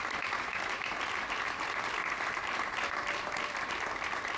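Crowd applauding: many people clapping, fading slightly near the end.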